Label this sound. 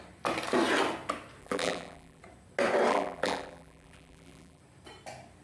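ladle stirring pot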